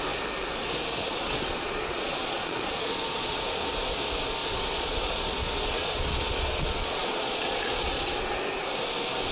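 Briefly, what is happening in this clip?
Cecotec Conga Rockstar 1500 cordless vacuum with a brushless motor, running steadily in handheld mode at medium power: a constant rush of air with a thin high whine, and a few faint clicks as muesli, salt and ground coffee are sucked up.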